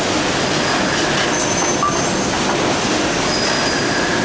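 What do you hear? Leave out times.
A D51 ring rolling machine runs as it rolls a red-hot metal ring, giving a loud, steady mechanical noise. Brief high squeals come and go over it.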